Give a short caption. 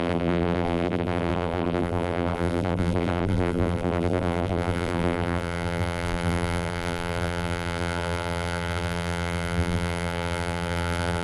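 Heavy-haul semi trucks' diesel engines laboring under heavy load, pulling an 80,000 lb steel tank up a steep 18% grade.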